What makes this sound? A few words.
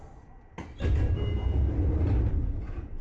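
train door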